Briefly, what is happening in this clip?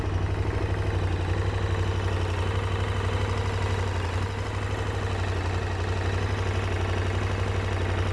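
KTM 1190 Adventure's V-twin engine started.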